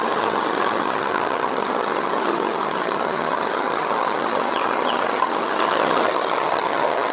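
Steady rushing noise of street traffic.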